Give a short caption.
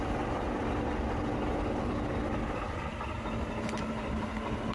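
Diesel engine of a Scania P 420 8x4 truck running steadily while its Hiab 16TM loader crane boom is worked.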